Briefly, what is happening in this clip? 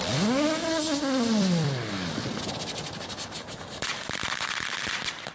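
Fireworks and firecrackers going off.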